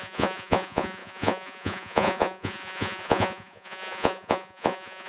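Fireworks display: a quick run of sharp bangs, about two or three a second, as shells go up and burst, with crackling between them.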